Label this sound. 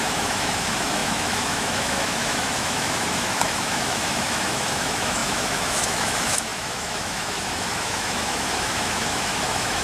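ambient noise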